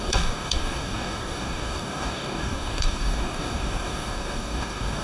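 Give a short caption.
Wire cutters snipping the trimmed strand ends of 1/4-inch seven-strand EHS steel cable.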